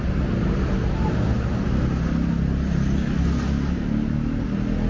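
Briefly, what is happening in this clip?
Busy street traffic: the engines of passing road vehicles running in a steady, continuous rumble.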